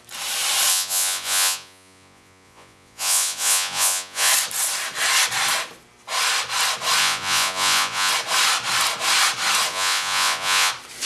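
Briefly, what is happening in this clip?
Cast-iron sole of an old Record trying plane scrubbed back and forth on wet 80-grit wet/dry sandpaper.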